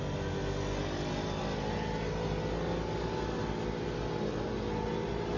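Small moped engines running as several scooters ride along the road, the nearest one passing close to the microphone near the end.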